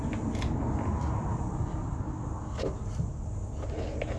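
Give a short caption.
Handling knocks and clicks of a plastic speaker housing being fitted back into a particleboard subwoofer enclosure.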